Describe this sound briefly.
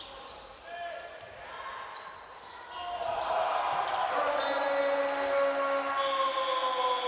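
Live basketball game sound in an arena: the ball bouncing and sneakers squeaking on the hardwood court.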